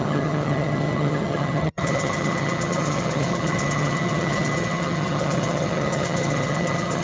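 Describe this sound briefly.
Tape casting machine running.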